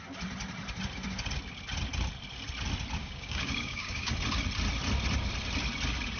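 1968 VW Bay Window camper's air-cooled flat-four engine starting, then running unevenly close by.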